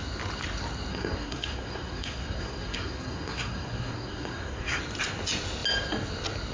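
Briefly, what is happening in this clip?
Close-up eating sounds: chewing of papaya salad and meatballs, with scattered clicks of chopsticks on ceramic plates.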